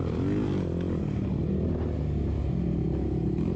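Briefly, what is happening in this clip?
Sport quad's single-cylinder four-stroke engine running under way.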